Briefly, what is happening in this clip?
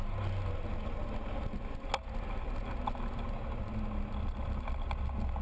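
Scooter riding at road speed: a steady low rumble of wind on the microphone mixed with the scooter's engine.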